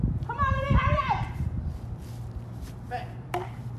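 A high-pitched shout about half a second in, over a low rumble on the microphone, then a single sharp knock near the end.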